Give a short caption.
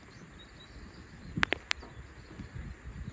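Outdoor ambience.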